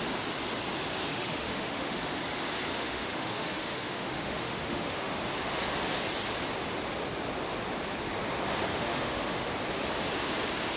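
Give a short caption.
Heavy ocean surf surging and breaking in a narrow rocky inlet: a steady, dense rush of churning white water that swells slightly now and then as waves crash against the rock walls.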